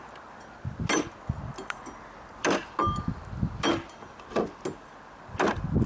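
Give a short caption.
Cold Steel Bushman knife chopping into a 2x2 wooden board.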